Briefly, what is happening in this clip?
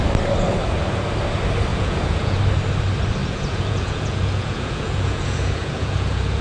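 Steady low rumble of outdoor background noise.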